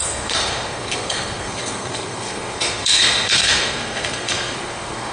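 Metal hand tools clinking and clicking as they are handled and set against the steel welding cart: a handful of sharp separate clicks, the loudest about two and a half seconds in, with a brief metallic ring.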